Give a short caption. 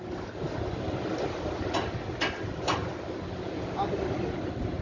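Engines of a bow-ramp ro-ro vessel running as it comes in toward the shore: a steady low rumble under wind noise on the microphone.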